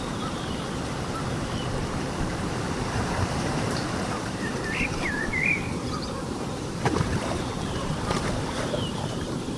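Steady wash of ocean surf with a few short bird calls about halfway through, and a couple of brief sharp clicks soon after.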